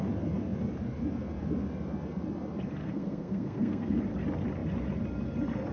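Deep, steady underwater rumble from a TV drama's soundtrack, a dense low churning with nothing high-pitched in it.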